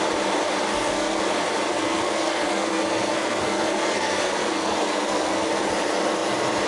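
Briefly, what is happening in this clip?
Jet 22-44 OSC oscillating drum sander running with its dust extractor, a steady machine hum and rush.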